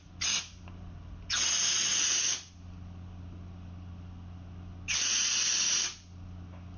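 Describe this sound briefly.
Aerosol freeze spray hissing in five bursts.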